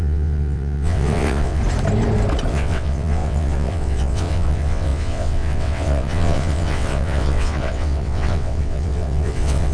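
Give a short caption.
Mitsubishi Pajero's 3-litre V6 idling steadily.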